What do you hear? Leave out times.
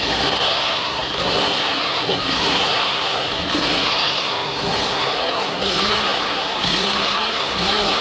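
Portable generator's small engine running just after a cold start.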